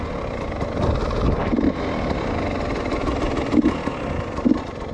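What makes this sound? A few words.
motorcycle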